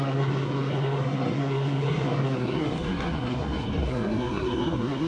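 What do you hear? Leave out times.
MAN NL 273 T3 LPG city bus's gas engine running.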